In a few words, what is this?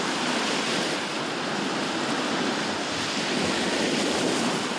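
ocean waves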